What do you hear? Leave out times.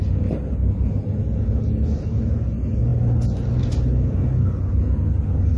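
Pages of a Bible being leafed through: a few faint rustles and taps over a steady low rumble.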